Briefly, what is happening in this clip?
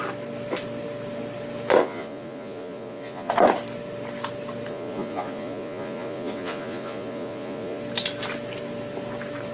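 Raw chicken being pulled and twisted apart by hand, with small scattered ticks.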